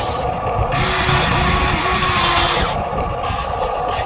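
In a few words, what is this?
RC excavator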